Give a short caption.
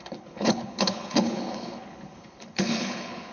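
Irregular clicks, knocks and scrapes of a sheet-metal frequency-converter housing being handled and pushed back into place in a mixing pump's steel frame.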